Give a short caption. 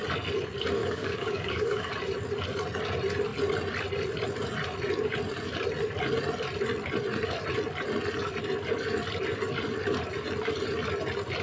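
Milk squirting from the teats into a plastic bucket during hand milking: a continuous run of quick, splashy squirts that starts abruptly just after the opening and keeps an even pace.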